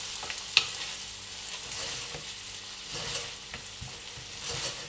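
Tuna and onion frying in olive oil in a pan, sizzling steadily, while a wooden spoon stirs and scrapes through it with short knocks against the pan, one sharper tap about half a second in.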